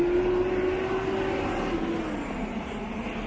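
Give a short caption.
City street traffic rumbling steadily. A motor vehicle passes close by.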